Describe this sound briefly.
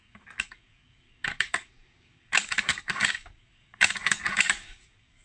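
Winchester Model 70 push-feed bolt action being worked by hand: sharp metallic clicks and short sliding clacks as the bolt is lifted, drawn back and pushed home again, in several bursts with short pauses.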